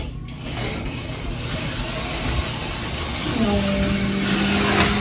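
HO-scale TYCO slot car running on the plastic track, its small electric motor and pickups giving a steady whir that grows louder toward the end.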